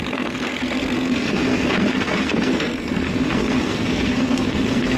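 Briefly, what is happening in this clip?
Mountain bike rolling fast over a loose dirt trail: continuous tyre and trail noise with a steady hum and scattered knocks and rattles from the bike.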